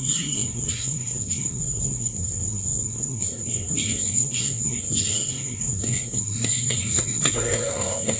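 Steady, high-pitched chorus of crickets, faint, with a few short high chirps and scattered light clicks over it.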